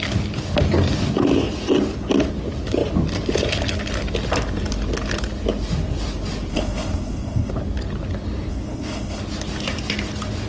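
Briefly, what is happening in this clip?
Someone eating a crunchy snack close to the microphone.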